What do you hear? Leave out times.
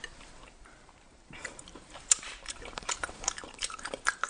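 Close-up eating of raw shrimp: biting into and crunching the shells and heads, with wet chewing and crackling throughout.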